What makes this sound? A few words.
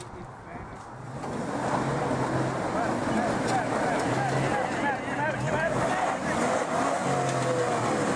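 SUV engine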